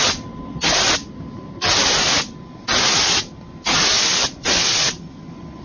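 Compressed-air gravity-feed spray gun firing about six short bursts of hissing spray, each under a second, as 2K primer is test-sprayed onto newspaper to check the spray pattern.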